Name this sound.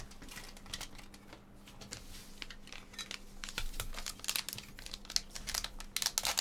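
foil wrapper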